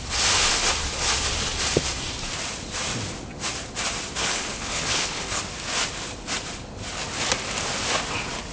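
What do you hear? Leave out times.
Dry straw rustling as it is handled and shifted.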